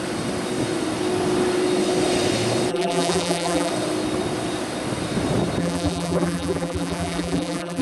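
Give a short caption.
Jet engines of a UPS McDonnell Douglas MD-11 freighter running as the three-engined jet rolls along the ground: a steady engine rush with a constant hum and a thin high whine.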